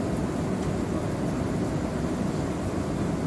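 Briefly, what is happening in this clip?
Steady cabin noise inside an Airbus A320-232 on approach: an even, low rumble of the IAE V2500 engines and the air rushing past the fuselage, heard from a seat over the wing.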